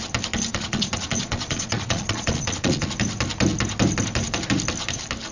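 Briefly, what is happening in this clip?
Virginia opossum chewing dry cat food kibble.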